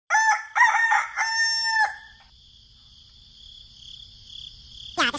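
A rooster crowing once, a loud cock-a-doodle-doo in three parts, then a faint steady chirring of crickets. Near the end a different wavering, pitched sound begins.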